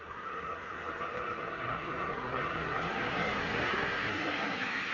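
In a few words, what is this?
passenger train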